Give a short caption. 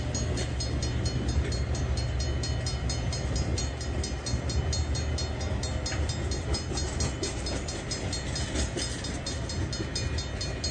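Freight train tank cars rolling past close by: a steady rumble of steel wheels on rail with a fast, even clatter from the trucks.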